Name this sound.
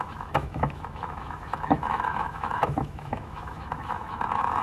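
drill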